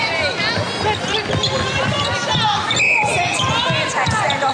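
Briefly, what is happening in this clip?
Court shoes squeaking and feet thudding on a hardwood netball court during play, over the murmur of the arena crowd and players' voices.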